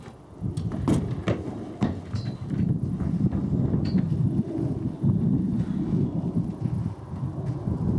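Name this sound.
wind noise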